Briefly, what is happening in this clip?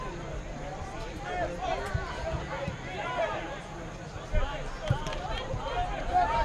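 Distant, scattered voices of players and spectators calling out around a soccer field.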